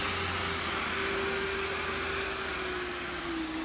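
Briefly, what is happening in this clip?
Transit buses running at a bus loading area, their diesel engines droning steadily.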